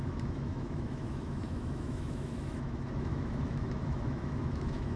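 Steady road and engine rumble inside the cabin of a moving car.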